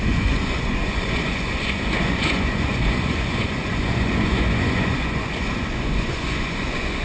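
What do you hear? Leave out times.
Steady rush of wind and water past a sailing yacht surging downwind under spinnaker at hull speed, its bow wave breaking along the hull.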